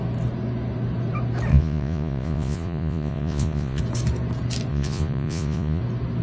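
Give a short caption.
Pomeranian puppy and its mother dog play-wrestling on a laminate floor: small puppy squeaks and scuffling.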